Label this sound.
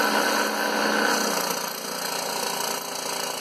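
scroll saw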